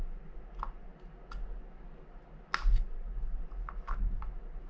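A handful of small, separate clicks and taps as a screwdriver and metal parts work against the body and rotor of a Shimano Baitrunner 12000D spinning reel during disassembly. The loudest pair comes a little under three seconds in.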